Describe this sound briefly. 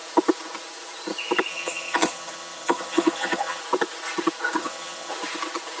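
Computer keyboard being typed on: scattered, irregular key clicks.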